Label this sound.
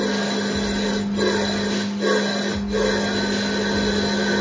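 scraping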